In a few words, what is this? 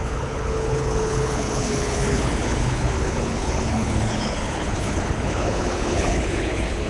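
road traffic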